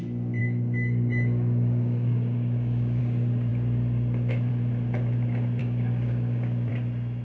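Microwave oven keypad beeping four times in the first second and a half, with the oven starting up after the first beep and then running with a steady, loud electrical hum as it heats.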